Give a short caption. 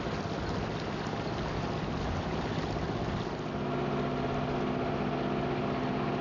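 A day launch's engine running steadily at cruising speed as the boat moves along the river, with water noise.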